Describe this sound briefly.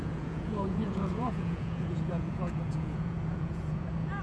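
Steady low engine rumble of idling vehicles.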